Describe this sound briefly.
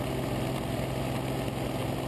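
Hovercraft engine running steadily at speed, a loud, even drone with a constant low hum and no change in pitch.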